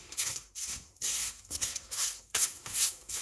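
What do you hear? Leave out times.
Kitchen tongs pushing roast potatoes and vegetables about on a parchment-lined baking tray.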